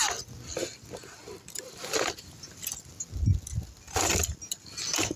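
Dry twigs and brush being handled and snapped over a small kindling fire, giving irregular crunches and clicks, with a short high chirp at the start and a dull thud near the middle.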